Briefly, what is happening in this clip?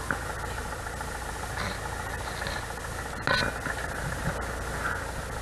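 A few sharp clicks in the cockpit.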